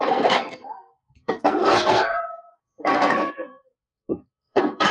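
Metal kitchen vessels and utensils clanking and scraping in five short bursts, the last one brief, with a faint ringing of metal.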